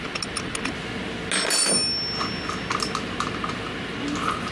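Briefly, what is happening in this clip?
Light metallic clicks and clinks of hands handling a freshly machined piston and its bolted ball-joint fixture on a mini milling machine table.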